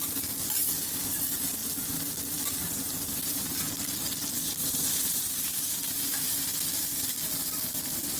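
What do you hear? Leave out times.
Wagyu steak sizzling steadily in oil on a teppanyaki steel griddle, with a few sharp clicks and a steady low hum underneath.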